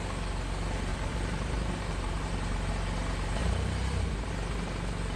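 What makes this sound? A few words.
forklift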